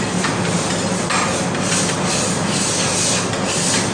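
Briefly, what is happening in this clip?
Metal spatulas scraping and chopping on a steel ice cream roll cold plate, with irregular sharp taps over a steady low hum.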